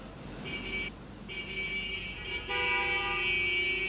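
A vehicle horn sounding in held tones over a low background rumble. It starts about half a second in and breaks off briefly around one second. A louder, lower tone joins a little under three seconds in.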